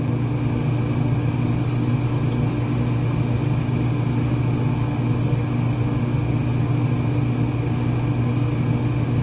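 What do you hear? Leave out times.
Steady low hum with a faint high whine above it: background room tone.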